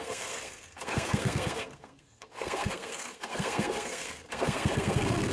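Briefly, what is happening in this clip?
Briggs & Stratton lawn mower engine being pull-started with a new recoil cord: about eight quick pulls in a row.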